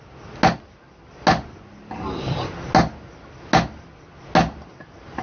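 Six sharp blows, in two runs of three about a second apart with a short pause between the runs.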